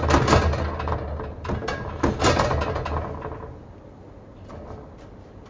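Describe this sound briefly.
Light clicks and taps of fingers turning corn tortillas on a metal comal over a gas burner.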